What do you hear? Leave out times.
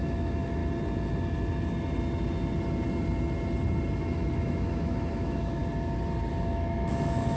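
Helicopter cabin noise: a steady turbine whine over the low drone of the engines and rotor, heard from inside the helicopter.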